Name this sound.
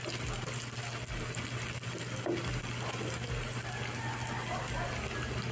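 frying pan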